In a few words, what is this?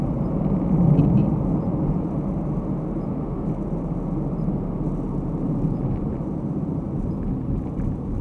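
car interior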